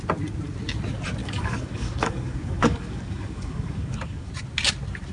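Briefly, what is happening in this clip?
Open-air background with a steady low rumble and scattered light clicks and ticks at irregular intervals.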